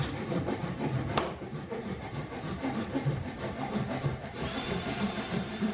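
Cordless drill driving screws through a board into a plywood sled base, the motor running in uneven spurts against the wood; a higher, steady motor whine comes in about four and a half seconds in. A single sharp knock sounds about one and a half seconds in.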